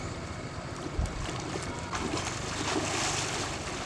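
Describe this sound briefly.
Water buffalo wallowing in a muddy pool, the mud and water sloshing and splashing as it rolls.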